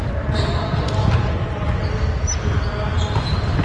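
Reverberant gymnasium ambience: distant chatter of players, balls thudding on the hardwood floor and a steady low rumble.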